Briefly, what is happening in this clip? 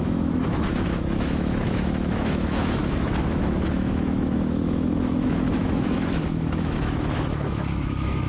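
Dirt bike engine running under way over rough grassland, heard from the bike itself, its pitch rising and falling with the throttle, with rattles and knocks from the bumps.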